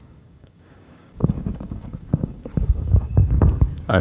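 Irregular low thumps and rustles of a microphone being handled, starting about one and a half seconds in and growing louder, just before a question is asked into it.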